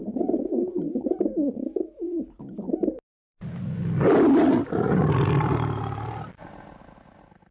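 A dove cooing, a run of repeated warbling coos lasting about three and a half seconds. After a brief silence, a tiger roars once, loud at first and trailing off over about three seconds.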